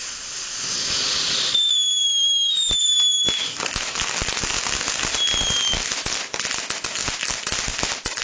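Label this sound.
firework fountain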